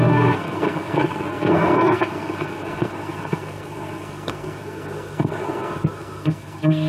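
Bush AC31 valve radio on the shortwave band with its tuning knob being turned. Brief snatches of stations and hiss slide past, broken by several sharp crackling clicks, and near the end a steady tone comes in.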